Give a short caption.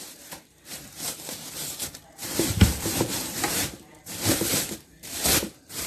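Plastic wrapping crinkling and cardboard packing rustling as a boxed embroidery machine is unpacked by hand.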